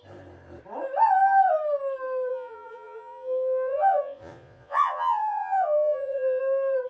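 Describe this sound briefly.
Miniature schnauzer howling.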